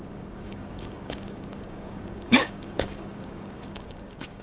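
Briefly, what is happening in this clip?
A person coughing in short fits with pauses between them, about five in all.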